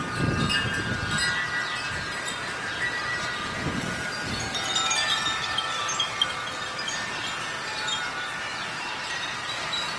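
Several Koshi chimes, bamboo-cased chimes with tuned metal rods, ringing together as the wind swings their clappers: many overlapping, lingering tones. Wind rumbles on the microphone in two gusts, near the start and again about three and a half seconds in.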